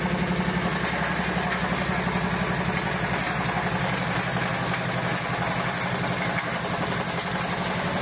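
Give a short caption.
Two-wheel walking tractor's single-cylinder diesel engine running steadily while it drives a rotary tiller through the soil.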